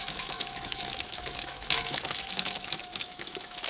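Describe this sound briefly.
Twin-shaft shredder's steel cutters cracking and crunching LEGO Technic plastic parts, over a steady whine.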